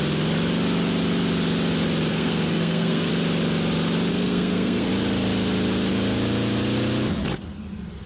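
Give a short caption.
Competition pulling tractor's engine running steadily.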